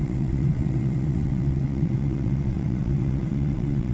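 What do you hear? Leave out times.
Jet airliner cabin noise heard from a window seat beside the turbofan engine: a loud, steady low rumble with a faint steady whine above it.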